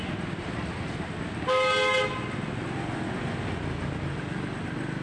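A vehicle horn honks once, for about half a second, about two seconds in, over the steady noise of passing street traffic.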